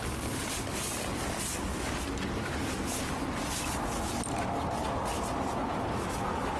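Fabric of a roll-top backpack rustling and scraping as it is handled and its top folded, with scattered short clicks of its straps and buckles, over a steady low background noise.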